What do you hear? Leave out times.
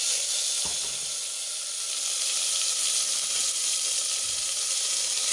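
Chopped tomatoes sizzling in hot oil with ginger and garlic in a stainless steel pressure cooker: a steady frying hiss.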